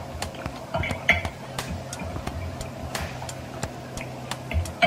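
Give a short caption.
Close-up eating sounds.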